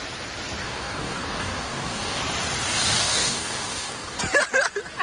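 Steady rush of water running and splashing down a waterslide, swelling a little near the middle, with a few short sharp sounds and voices near the end.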